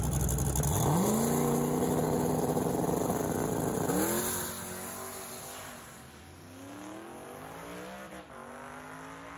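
Turbocharged drag cars launching hard off the line at full throttle. The engine note comes in suddenly and climbs in pitch, holds, then climbs again about four seconds in as they shift up. It then fades as they run away down the strip.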